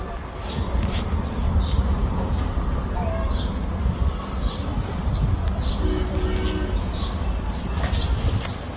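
Small birds chirping, short high falling chirps repeating every second or so over a steady low rumble.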